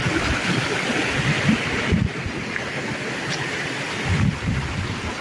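Rushing mountain stream tumbling over rocks: a steady hiss of running water, with irregular low thumps underneath.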